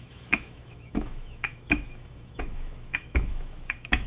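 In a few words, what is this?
rolling pin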